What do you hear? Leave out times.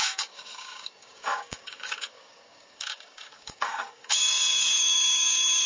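Colchester Student lathe cutting an aluminium bar.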